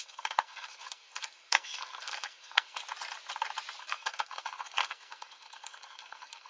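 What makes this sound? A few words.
door panel trim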